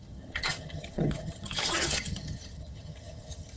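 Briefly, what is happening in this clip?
A trading-card pack's plastic wrapper being torn open.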